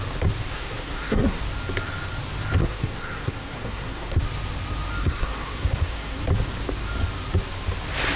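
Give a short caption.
Computer mouse buttons clicking.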